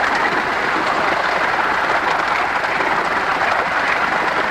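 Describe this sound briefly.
Miniature 15-inch gauge steam locomotive, RH&DR No.5 Hercules (a 4-8-2), running along the line.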